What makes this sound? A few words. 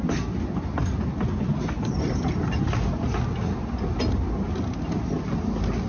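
train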